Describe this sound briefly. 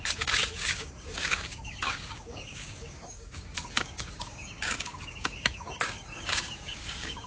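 Chickens clucking, over many sharp knocks and clicks scattered throughout.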